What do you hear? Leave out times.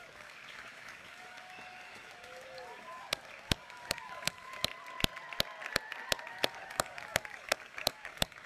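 Crowd applauding.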